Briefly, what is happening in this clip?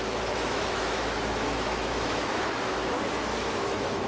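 Steady drone of a boat's engine under way, with a constant rushing hiss over it and a low rumble.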